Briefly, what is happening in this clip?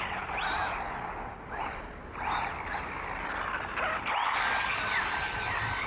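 Wltoys A959 4WD electric RC buggy driving fast past on asphalt: its electric motor gives a high whine that rises and falls as the throttle changes.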